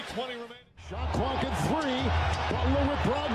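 Basketball TV broadcast audio: a commentator talking over arena crowd noise, with a brief dropout to silence about half a second in.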